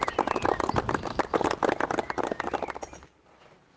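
A small crowd applauding with dense, irregular hand claps, cut off abruptly after about three seconds.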